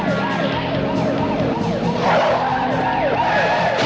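Police car siren wailing in a fast yelp, rising and falling about three times a second, over engine noise. About two seconds in, a louder, rougher screech of tyres skidding breaks in as the cars pull up.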